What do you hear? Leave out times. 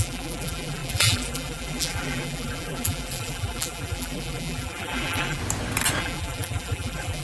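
Orange-handled flush sprue cutters snipping the sprue gates off plastic model parts: about a dozen sharp snips at uneven intervals.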